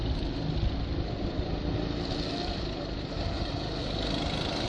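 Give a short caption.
Several go-kart engines running around a track, their pitch rising and falling as the karts accelerate and slow through the corners.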